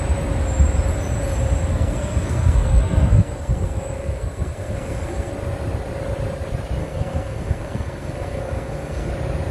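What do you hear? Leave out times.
Steady low rumble of outdoor background noise with a constant mid-pitched hum running under it. The rumble swells and dips unevenly.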